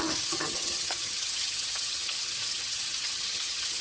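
Sliced ginger and garlic sizzling in hot olive oil in a stainless pan, a steady hiss dotted with small pops. A wooden spatula stirs and scrapes the pan at the start.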